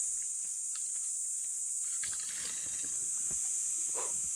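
Steady high-pitched insect drone, with a few soft knocks and rustles scattered through it.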